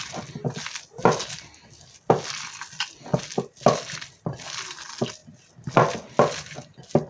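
A hand squeezing and mixing a wet, coarse paste of soaked, ground chana dal in a bowl: squishy strokes with sharp knocks against the bowl, coming unevenly about once a second.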